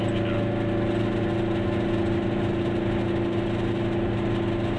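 Goggomobil's air-cooled two-stroke twin engine running steadily at an even pitch while cruising, heard from inside the car.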